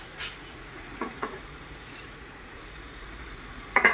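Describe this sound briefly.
A steel ladle scraping and clinking against a pan of simmering green curry as eggplant pieces are tipped in and pushed around.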